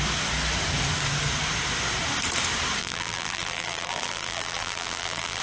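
Aluminium electrolytic capacitors clinking against each other as a hand pushes them about on a concrete floor, with a couple of sharp clicks about two and a half and three seconds in, over a steady low background hum.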